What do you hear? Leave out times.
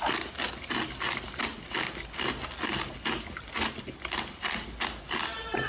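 Wet mouth sounds of soft jelly being sucked and eaten.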